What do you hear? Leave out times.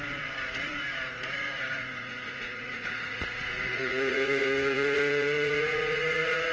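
Kohler-powered Prototype 1 race car's engine at racing speed, heard from the cockpit.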